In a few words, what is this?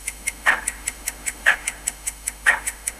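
countdown timer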